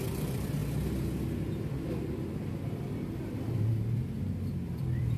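A motor vehicle engine running with a steady low hum, swelling briefly twice near the end.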